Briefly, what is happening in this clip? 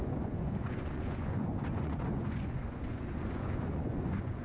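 Heavy wind noise buffeting the camera microphone on a moving motorcycle, with the motorcycle engine's steady drone underneath.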